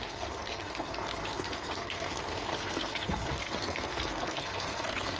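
Coated chicken wings deep-frying in hot oil: a steady sizzle with dense, fast crackling.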